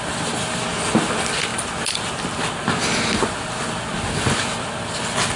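Scattered light clicks and taps, about seven of them, the sharpest about two seconds in, as a cat plays at a feather wand toy from a swivel chair, over a faint steady room hum.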